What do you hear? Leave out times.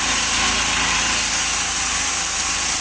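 Walk-behind concrete road saw running under load, its engine and blade grinding steadily through a concrete road slab while water is sprayed on the cut.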